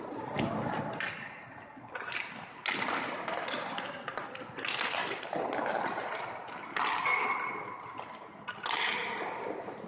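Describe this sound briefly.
Ice hockey goalie practice in an echoing rink: irregular thuds and clacks of pucks, sticks and pads, with skates scraping the ice.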